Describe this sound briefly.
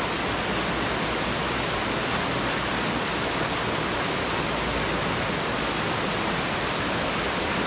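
A river rushing.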